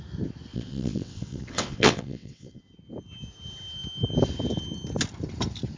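Driver's door of a 1996 Mitsuoka Galue being unlatched and swung open: a sharp loud latch click about two seconds in and two more clicks near the end, over low rumbling handling noise.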